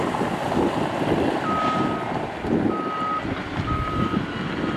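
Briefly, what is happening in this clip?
Cat 972M XE wheel loader working, its engine running under load while a bucketful of gravel pours into a dump truck's steel body.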